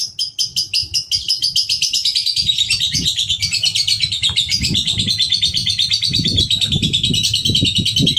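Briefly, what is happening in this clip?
Male lovebird singing 'ngekek': a long, unbroken, rapid chattering trill whose pitch wavers up and down.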